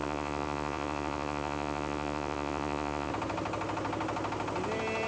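MAKTANI MT212 rice milling machine running steadily under load while milling paddy, its drive and mill giving a loud, fast, even pulse as milled white rice pours from the outlet chute.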